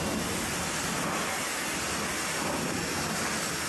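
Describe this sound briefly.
Ryobi 1600 PSI electric pressure washer spraying, a steady hiss of water jetting from the wand onto a car wheel and tyre.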